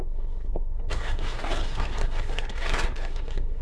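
Food packaging being crumpled and rustled for a couple of seconds, starting about a second in, over a steady low hum.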